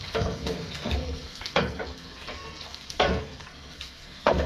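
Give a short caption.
Potato chips deep-frying in a wok of hot oil, a steady sizzle, with a metal skimmer knocking against the wok and a stainless steel steamer pot as the fries are lifted out. The knocks come a dozen or so times, in two clusters.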